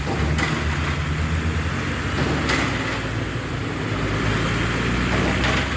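Diesel dump truck engine running as the truck drives slowly past, with a few short metallic clanks from its body.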